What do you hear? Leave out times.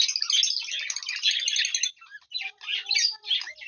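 Lutino Fischer's lovebirds chattering.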